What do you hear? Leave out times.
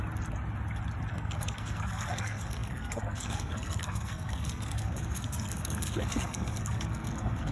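Mallards dabbling and paddling in shallow water: a continuous trickling and splashing with many small clicks, over a steady low rumble.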